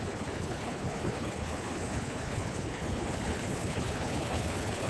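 Muddy river water pouring over a concrete weir as a wide sheet of white water: a steady, even rushing.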